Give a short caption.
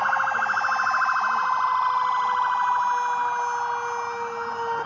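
Several police-car and ambulance sirens sounding together in a slow-moving convoy.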